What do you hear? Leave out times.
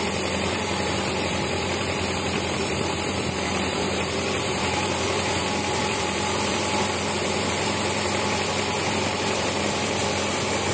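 Large sawmill band saw running steadily while its blade rips lengthwise through a teak log, a loud continuous machine noise.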